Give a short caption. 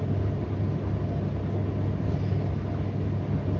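Indesit IDC8T3 condenser tumble dryer running mid-cycle: a steady low hum of the drum motor and fan with the drum turning. A few faint ticks come through now and then.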